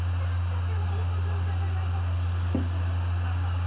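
A steady low hum, with one sharp click a little before the middle and two softer clicks about a second later.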